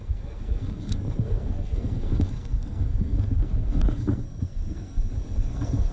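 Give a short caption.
Wind buffeting the microphone, a loud uneven low rumble.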